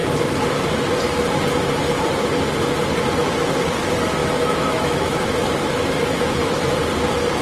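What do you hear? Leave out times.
Steady whirring of a running electric fan, an even rushing noise with a constant hum under it that does not change.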